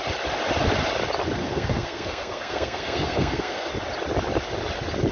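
Wind buffeting the microphone in uneven gusts over the wash of surf breaking on a rocky shore.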